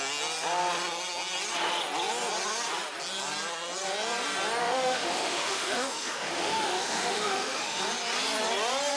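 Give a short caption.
Several 1/5-scale petrol RC trucks racing, their small two-stroke engines revving up and down and overlapping without a break.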